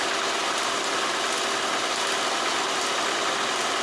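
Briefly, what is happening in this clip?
Steady mechanical running noise with a hum and a faint, evenly repeating ticking.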